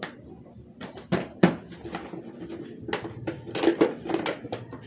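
Irregular crackles and snaps of a cut plastic bottle planter being gripped and handled as the potting soil in it is worked loose, with the loudest snaps about one and a half seconds in and a cluster around four seconds.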